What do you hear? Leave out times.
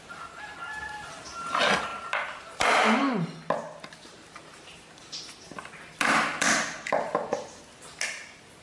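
Sharp cracks and knocks of hard keluak (kluwek) nut shells being broken open on a wooden board.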